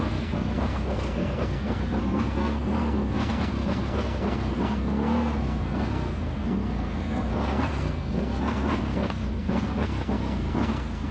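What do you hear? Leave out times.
ATV engine running under steady throttle while riding over a rough dirt trail. The engine note wavers up and down slightly in places.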